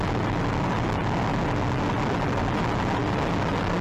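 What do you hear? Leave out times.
Group C V8 touring car engines idling steadily, loud and close up, without revving; the nearest is the 1984 XD Ford Falcon's own engine.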